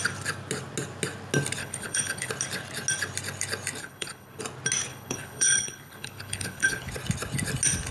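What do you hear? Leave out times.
A metal fork whisking instant coffee, sugar and water in a ceramic bowl, with quick irregular clinks and scrapes against the bowl's side.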